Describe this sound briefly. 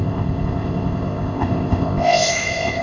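EP1M AC electric locomotive hauling a passenger train, approaching with a rumble that grows steadily louder.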